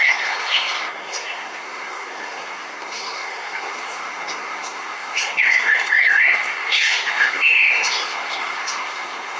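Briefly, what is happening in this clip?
Wild songbirds calling in the background.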